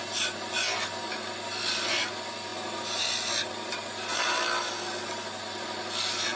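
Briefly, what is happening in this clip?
Wood lathe turning a wooden spindle while a hand-held steel chisel cuts into it.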